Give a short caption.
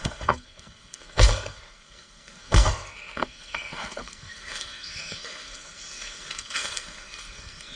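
Songbirds chirping in woodland.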